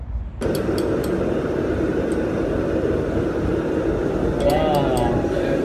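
Busy restaurant kitchen din that starts suddenly about half a second in: steady chatter of many voices with scattered sharp clinks of glass and metal, and one voice standing out near the end.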